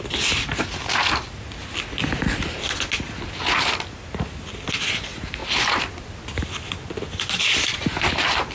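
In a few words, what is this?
paper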